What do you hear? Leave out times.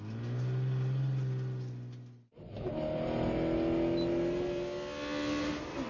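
Race car engines running, first one steady note that revs up.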